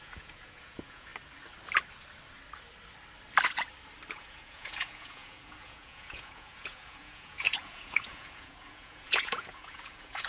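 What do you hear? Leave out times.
Large frogs splashing in shallow water as they lunge at floating feed pellets: irregular sharp splashes and plops, some in quick pairs, over a faint steady hiss.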